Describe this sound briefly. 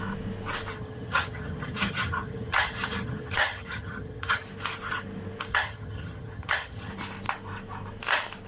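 Kitchen knife cutting on a wooden chopping board.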